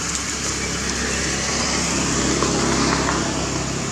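A motor vehicle's engine hum, swelling to a peak about three seconds in, then easing off.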